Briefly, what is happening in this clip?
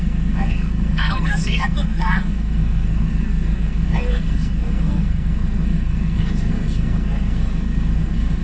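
Steady low rumble of a vehicle's engine and road noise heard from inside the cabin while driving slowly through city traffic.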